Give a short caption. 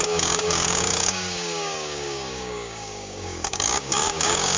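Tuk tuk (auto-rickshaw) engine blipped again and again through its exhaust.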